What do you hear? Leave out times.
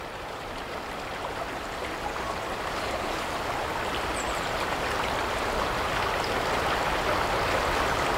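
River water flowing.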